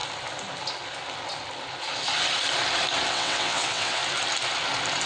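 Hot oil sizzling steadily around rice-flour-battered cutlets deep-frying in a pan. The sizzle grows louder about one and a half seconds in, as another battered cutlet goes into the oil.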